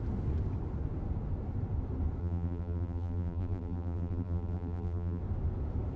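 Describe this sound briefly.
Road and tyre noise inside the cabin of a Waymo Jaguar I-Pace electric SUV pulling away and driving at city speed.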